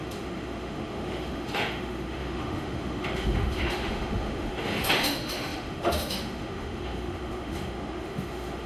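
Small-block Chevy 350 engine hanging from a hoist, guided down into a pickup's engine bay: a handful of metal clunks and rattles, the loudest about halfway through, over a steady low hum.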